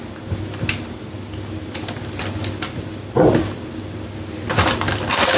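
Hands handling a raw whole chicken on parchment paper: faint scattered clicks and handling noises, a short louder sound a little past halfway, then paper rustling near the end.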